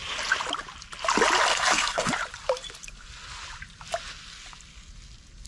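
Water splashing and sloshing, loudest for about a second from roughly a second in, with plops and drips, then a few fainter drips.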